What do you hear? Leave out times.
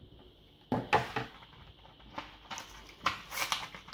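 Scattered clicks and crinkles of a plastic blister pack of grow-animal capsules being handled as a capsule is worked out of it.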